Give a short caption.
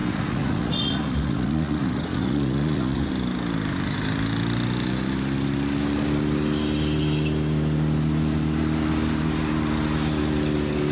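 Motorcycle engine running on the move.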